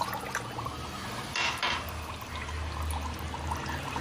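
Water poured from a drinking glass into a bamboo tube packed with rice and chicken, trickling in. About one and a half seconds in, two sharp knocks close together, the loudest sounds.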